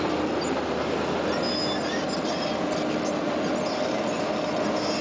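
Vermeer D24X40A horizontal directional drill's diesel engine running steadily while the crawler-tracked machine drives and turns, with brief high squeaks twice, about one and a half seconds in and near the end.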